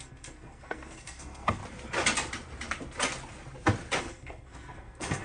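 Footsteps on loose wooden boards and corrugated metal sheeting: a string of irregular knocks and scrapes, the sharpest near the middle, in a small echoing tunnel.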